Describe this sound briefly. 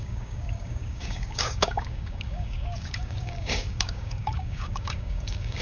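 Muddy water scooped out of a small pit with a metal bowl and tipped out.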